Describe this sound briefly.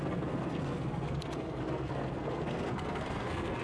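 Soft-touch automatic car wash working over the car, heard from inside the cabin: a dense wash of spraying water and cloth brushes slapping against the body and glass, over a low steady hum.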